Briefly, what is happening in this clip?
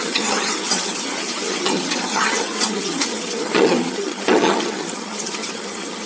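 Sliced onions and green chillies sizzling in hot oil in a metal kadhai.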